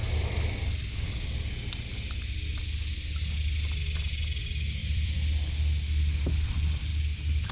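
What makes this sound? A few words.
kayak paddle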